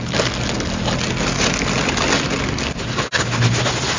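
Plastic parcel packaging crinkling and rustling, a dense run of fine crackles.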